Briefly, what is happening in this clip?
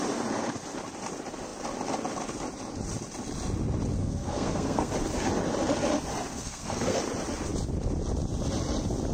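Wind rushing over the microphone and the scrape of board or ski edges on packed snow while riding down a ski slope.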